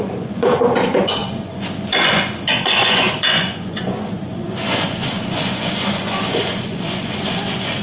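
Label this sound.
dishes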